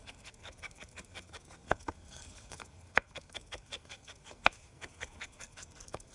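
Ink blending tool dabbed around the edges of a sheet of stamped paper: quick, irregular light taps, several a second, with a few louder ones.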